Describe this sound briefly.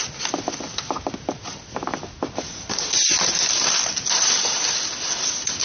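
Wrapper of a hockey card pack crinkling and tearing as it is worked open by hand.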